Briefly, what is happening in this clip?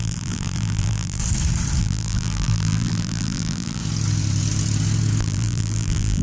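Honda HRS536 walk-behind rotary mower's four-stroke engine running steadily while it mows grass.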